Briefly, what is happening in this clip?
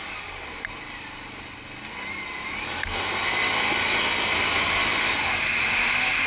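ATV engine running under throttle, its revs rising and falling as the quad accelerates and slows on a dirt track, heard from the rider's seat.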